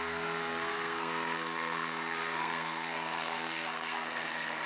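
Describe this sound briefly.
Flex 24V brushless impact driver hammering continuously as it drives a long screw through a socket into a wooden log round. It starts abruptly and runs at a steady, even pitch the whole time.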